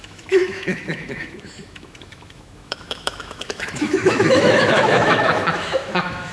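Laughter in short bursts, with a longer, fuller stretch of it from about four seconds in, then quick laughing pulses again near the end.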